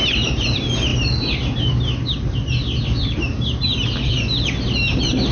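A group of baby chicks peeping continuously, many short, high, falling cheeps overlapping one another. A few soft bumps come near the end.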